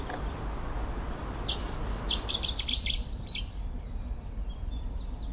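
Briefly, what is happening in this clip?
Dawn chorus: several small songbirds singing at once, a mix of short chirps and trills over a low background rumble.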